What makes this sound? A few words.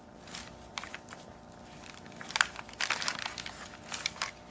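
paper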